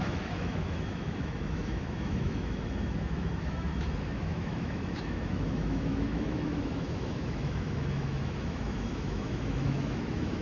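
Steady low rumble of city street traffic, with a vehicle's engine note rising twice and a single sharp click near the end.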